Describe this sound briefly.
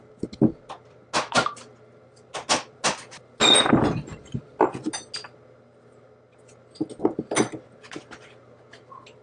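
Steel parts of a small two-jaw lathe chuck being handled and refitted: irregular metallic clicks, clinks and short scrapes as the jaws slide in and the jaw screws are turned with a T-handle wrench, some coming in quick clusters.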